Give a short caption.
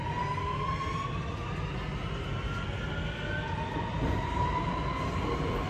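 Singapore MRT train accelerating away from a station, its motor whine rising in pitch in steps as it gathers speed, over a steady low rumble of the running gear.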